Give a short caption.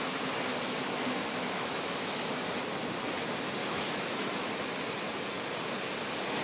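Ocean surf breaking and washing in, a steady rushing noise.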